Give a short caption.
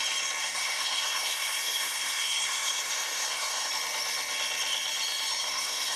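Bandsaw running and cutting a curve through a block of hardwood, a steady rasp of the blade in the wood.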